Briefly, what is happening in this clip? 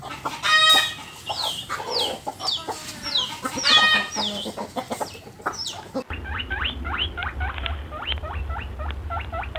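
Helmeted guineafowl calling.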